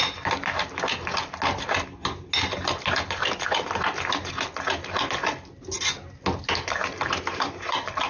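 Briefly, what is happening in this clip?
A spoon stirring besan batter thick with chopped onion, tomato and chilli in a glass bowl: irregular clinks and scrapes of the spoon against the glass, with a few brief pauses.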